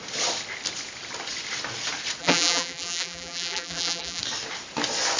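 Glossy advertising paper being rolled by hand around a wooden skewer on a table: a few soft paper rustles, the loudest about two and a half seconds in.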